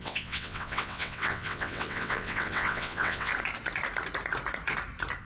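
Audience applauding after a poem reading: a dense patter of hand claps that thins out to a few stray claps near the end.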